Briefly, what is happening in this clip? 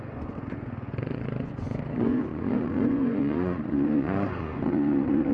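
Off-road dirt bike engine heard close up from the bike being ridden, revving up and down in repeated bursts over rough trail. Scattered knocks and clatter from the bike run between the revs.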